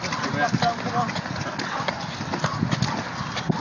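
Many people hopping up concrete steps, their feet landing in an irregular patter of short slaps and knocks, with one louder low thump near the end. Faint voices call in the background.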